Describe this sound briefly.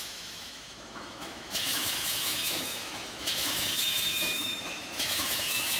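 Automatic wire mesh welding machine running in cycles.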